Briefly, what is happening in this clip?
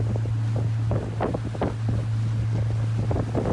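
Motorboat under way.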